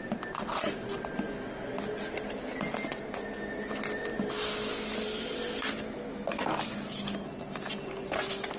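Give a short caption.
Handling noise of cardboard and paper packaging: scattered taps and clicks as the box parts are moved.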